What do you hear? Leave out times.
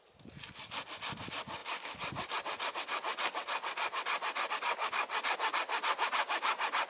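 Small camping hand saw cutting through a thin fallen pine log in quick, even back-and-forth strokes.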